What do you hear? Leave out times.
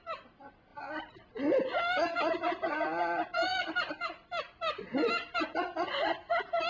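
Monk parakeet imitating human laughter: long runs of rapid, high-pitched laugh-like calls, broken by a few short pauses.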